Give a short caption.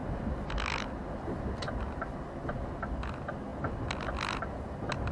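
Lorry cab interior on the move: steady low engine and road rumble with repeated sharp clicks and rattles.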